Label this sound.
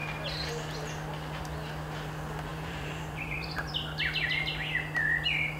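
bird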